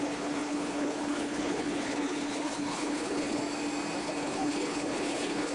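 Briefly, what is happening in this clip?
Lathe turning a metal shaft.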